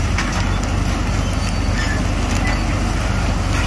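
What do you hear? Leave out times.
Punni combine harvester running at work, its engine, cutter bar and threshing drum cutting and threshing mustard crop in a loud, steady drone with a constant low hum.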